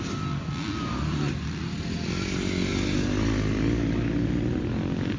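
Motocross dirt bike engines racing on the track, growing louder toward the middle and then fading a little near the end.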